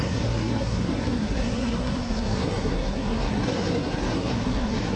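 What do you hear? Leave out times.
Volvo B7TL double-decker bus on the move, heard from inside on the upper deck: a loud, steady whine from its engine cooling fan (the "hoover") over engine and road noise.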